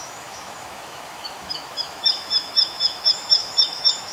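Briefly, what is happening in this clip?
Japanese sparrowhawk calling.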